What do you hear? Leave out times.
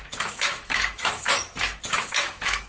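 Fly-shuttle handloom clacking in a fast, even rhythm: the shuttle is thrown across the silk warp by pulls on the picking cord and the sley beats up each pick, giving a steady train of sharp knocks.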